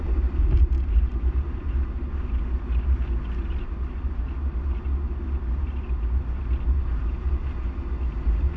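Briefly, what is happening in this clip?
Ford Focus ST driving at a steady cruising speed: a constant rumble of wind buffeting an outside microphone mounted low on the car, over tyre and engine noise.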